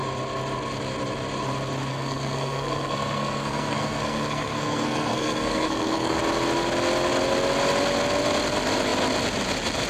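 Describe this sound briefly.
Onboard sound of a KTM X-Bow accelerating hard around a race track.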